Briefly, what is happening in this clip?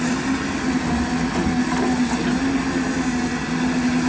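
Caterpillar 320D hydraulic excavator's diesel engine running with a steady low drone while the boom and bucket are worked.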